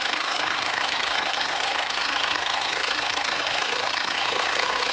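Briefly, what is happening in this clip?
Impact gun hammering continuously as it runs a bolt into a powder-coated Brembo brake caliper. The bolt is a tight fit, with the powder coating on it binding as it goes in.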